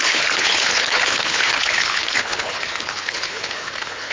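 Audience applauding, the clapping thinning out and fading over the last two seconds or so.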